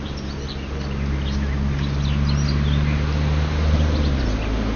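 Small birds chirping in short high calls over a steady low mechanical drone, like a distant engine, which drops in pitch near the end.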